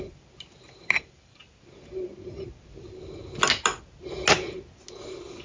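A few small, sharp clicks and taps as a flocked miniature base is handled over paper: one about a second in, then a quick pair and a louder single click a little later.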